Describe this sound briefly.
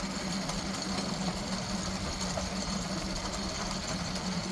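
Motorized railcart rolling along the rails: its small engine running steadily, with the wheels and frame rattling on the track.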